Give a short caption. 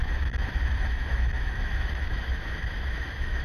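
Heavy wind rushing over the microphone of a motorcycle at road speed, with the KTM 950's LC8 V-twin engine running underneath.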